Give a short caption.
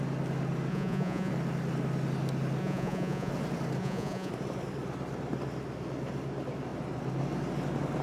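A four-wheel-drive truck driving on a snow-covered logging road: its engine runs steadily, swelling and easing by turns, over the rushing noise of the tyres in the snow. Wind buffets the microphone.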